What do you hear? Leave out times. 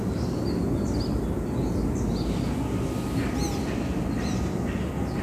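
Small birds chirping.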